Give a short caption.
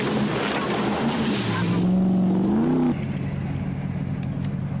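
An off-road SUV's engine running hard, its pitch rising and falling as it revs, under a loud rushing hiss.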